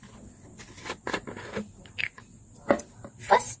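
Plastic water bottle being handled and its plastic screw cap twisted off, giving a run of small clicks and crinkles from the thin plastic. The loudest crackles come about three seconds in and near the end.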